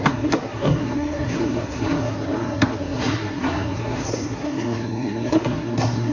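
Automatic N95 cup mask machine running: a steady hum under irregular clicks and clacks from its moving mechanisms. The hum cuts off near the end.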